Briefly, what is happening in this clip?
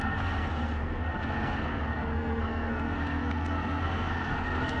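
Factory Stock dirt-track race car's engine running hard under racing load, heard from inside the cockpit. It is loud and steady.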